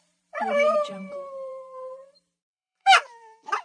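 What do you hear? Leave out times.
Small dog howling: a series of howls, each starting with a sharp yelp and trailing off in a wavering, falling tone.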